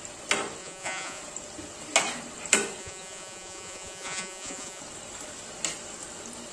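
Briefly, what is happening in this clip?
Semolina litti balls deep-frying in hot oil with a steady sizzle, being browned further.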